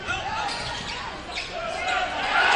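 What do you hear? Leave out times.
A basketball game in play in a gymnasium: the ball dribbling on the hardwood court under a constant din of player and spectator voices.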